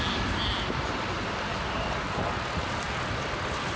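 City street background noise: a steady low rumble of traffic with no distinct single event.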